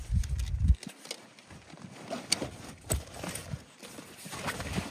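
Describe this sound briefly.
Camera gear being packed into a padded camera backpack: scattered knocks, clicks and fabric rustles as a lens is handled and set into the bag's compartments.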